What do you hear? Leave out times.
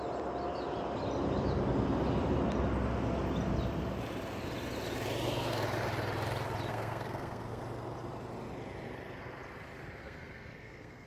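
Outdoor roadside ambience.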